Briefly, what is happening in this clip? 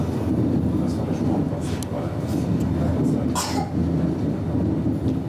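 Intercity train running along the track, heard from inside the driver's cab: a steady low rumble, broken by a few sharp clicks.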